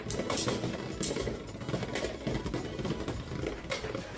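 Two Beyblade X spinning tops whirring on a clear plastic stadium floor, with irregular sharp clacks as they strike each other and the stadium wall.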